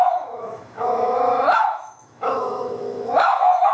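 American Cocker Spaniel puppy barking in long, drawn-out, howling barks, about one a second, several rising in pitch at the end. It is fearful barking at a robotic toy cat.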